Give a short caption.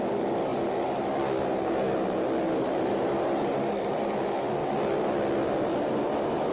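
Motorcycle engines held at steady high revs as the bikes circle the vertical wooden wall of a Well of Death, a loud, continuous, layered engine drone with no let-up.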